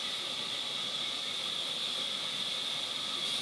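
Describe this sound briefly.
Vertical band saw running and cutting through a log: a steady high-pitched whine over a constant hiss.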